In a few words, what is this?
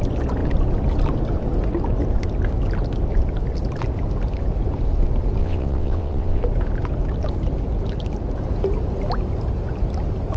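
water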